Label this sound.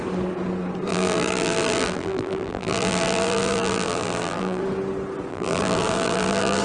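car engine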